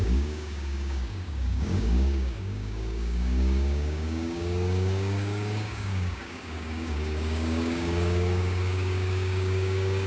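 VW 2.0 16-valve ABF four-cylinder engine being run on a chassis dyno. It gives a few quick revs, then its pitch climbs in long sweeps with drops between, and over the last few seconds it holds steady at high revs.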